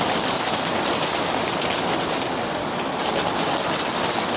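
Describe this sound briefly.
Strong gusting wind buffeting a pop-up hub tent, with driven snow striking the tent's clear urethane window and fabric in many small ticks.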